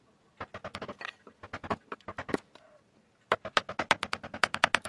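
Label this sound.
carving gouge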